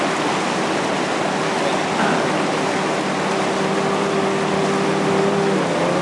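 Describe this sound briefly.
Steady rush of river rapids.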